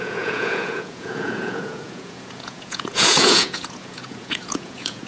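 Soft breathing, then a short, sharp nasal breath noise about three seconds in, the loudest sound here, followed by a few faint clicks.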